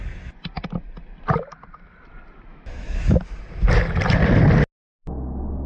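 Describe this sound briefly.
Sea water splashing and sloshing at the shore, with a few loud splashes, in short clips that cut in and out abruptly.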